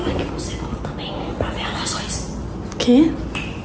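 Hushed, whispered speech, with a short spoken phrase near the end.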